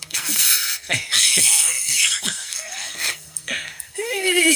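People laughing: breathy, hissing bursts of laughter, then a voiced laugh with wavering pitch about three and a half seconds in.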